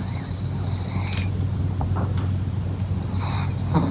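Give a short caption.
Crickets chirping steadily in short repeated pulses over a low hum, with the soft breathing of a sleeping Maltese puppy.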